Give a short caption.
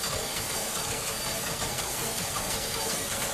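Reading & Northern 2102's steam excursion train running by.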